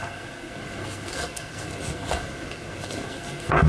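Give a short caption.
Knife work on a raw chicken on a wooden cutting board: scattered short knocks and taps of the blade and the meat against the board, with faint rubbing between them.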